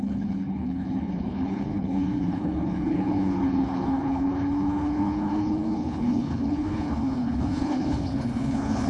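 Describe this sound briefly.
Several dirt-track speedway cars' engines running hard together, their pitch rising and falling over and over as they accelerate down the straights and lift off into the turns.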